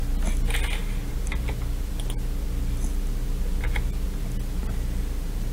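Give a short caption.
Scattered clicks of a computer mouse and keyboard keystrokes, coming in small clusters, over a steady low electrical hum.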